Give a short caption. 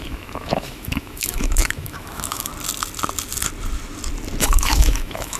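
Close-miked chewing and biting of chewy spicy Korean rice cakes (tteokbokki).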